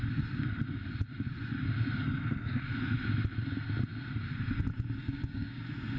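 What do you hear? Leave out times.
Dog sled runners sliding over a packed snow trail, a steady loud rumble and hiss carried up through the sled frame, with some wind on the microphone.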